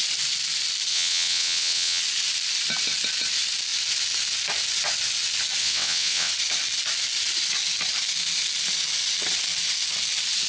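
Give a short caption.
Lamb chop and beef tenderloin sizzling on a hot electric griddle plate, a loud steady hiss.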